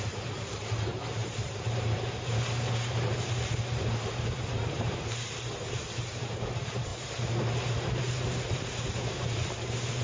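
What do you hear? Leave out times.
Strong wind buffeting the microphone over rushing, choppy water.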